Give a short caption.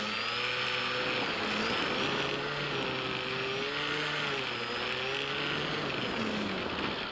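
Wind rushing over the microphone of a camera mounted on a Bixler-style foam RC plane in flight, with the plane's electric pusher motor and propeller whining in several stretches as the throttle is opened and eased, its pitch wavering.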